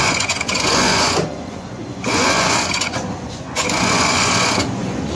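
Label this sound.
overlock machine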